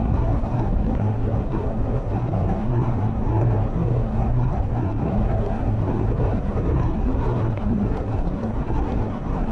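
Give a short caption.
Motorcycle engine running steadily at speed, with wind rushing over the microphone.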